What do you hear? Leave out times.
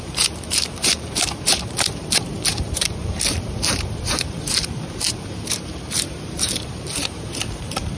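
Hunting knife scraping the large scales off a red drum, in quick repeated strokes, each a short rasp.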